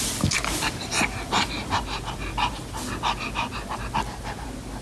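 A Maltese dog panting in quick, short breaths, about three or four a second, close to the microphone, after a brief rustle of fur at the start.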